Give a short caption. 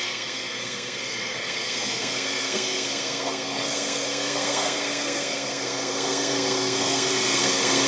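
UAZ-469 off-road jeep engines working through mud.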